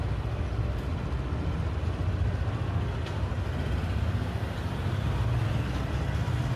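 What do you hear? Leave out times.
Steady rumble of road traffic, with no single event standing out.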